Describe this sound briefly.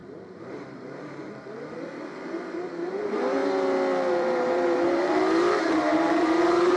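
Racing motorcycle engines blipped again and again while waiting on the grid.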